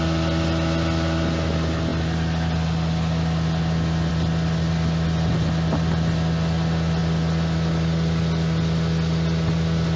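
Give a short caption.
1997 Johnson 25 two-stroke outboard motor running steadily at cruising speed, pushing a small aluminium fishing boat, with wind and water rushing past the hull.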